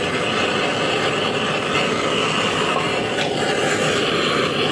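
Handheld propane torch burning with a steady hiss as its flame heats the hub of a harmonic balancer to expand it for fitting onto the crankshaft. One small click about three seconds in.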